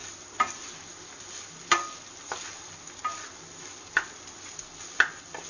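Basmati rice stir-frying in a kadai with a steady sizzle, while a spatula knocks and scrapes against the pan about every second as the rice is tossed and mixed.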